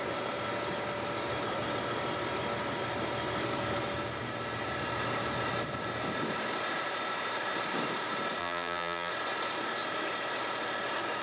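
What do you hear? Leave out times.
Motorboat engine running steadily under way: an even hum with a few held tones over a constant noisy rush.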